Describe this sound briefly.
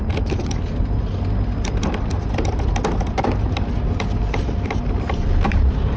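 Scattered small clicks and light metallic clatter of hand tools and parts being handled, irregular and unhurried, over a faint steady hum.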